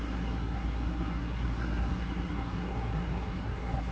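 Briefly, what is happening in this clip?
Inside a Nagoya Municipal Subway 2000 series car (Mitsubishi GTO-VVVF) arriving at its terminus.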